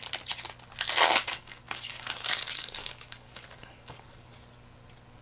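Foil trading-card booster-pack wrapper crinkling and tearing as it is opened and handled, in a run of crackles loudest a little over a second in and dying away by about three seconds.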